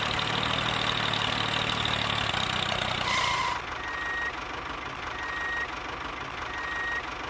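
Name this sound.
reversing alarm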